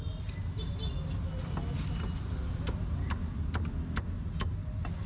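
Meat cleaver chopping crispy roast pork belly on a thick round wooden chopping block: about seven or eight sharp chops, most of them about half a second apart in the second half. Under them runs a steady low rumble of road traffic.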